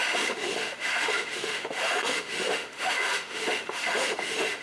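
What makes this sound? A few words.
hand plane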